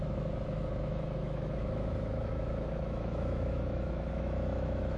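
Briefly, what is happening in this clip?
Motorcycle engine running steadily at cruising speed, heard from on board the moving bike.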